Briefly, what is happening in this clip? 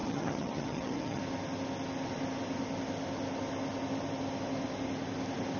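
Steady mechanical hum of running machine-shop machinery, with a few faint knocks.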